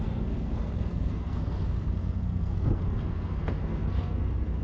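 Wind buffeting the microphone: a steady low rumble, with one sharp click about two and a half seconds in.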